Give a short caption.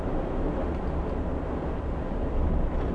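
Steady drone of a coach's engine and tyres at highway cruising speed, heard from inside the driver's cab, heaviest in the low rumble, with a faint steady whine.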